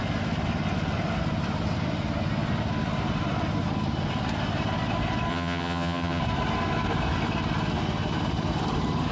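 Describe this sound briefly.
Remote-control lawn mower's Loncin 9 hp petrol engine running steadily as the mower drives.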